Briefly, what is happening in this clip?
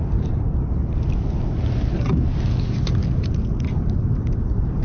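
Spinning rod and reel being handled and worked: scattered light clicks and ticks.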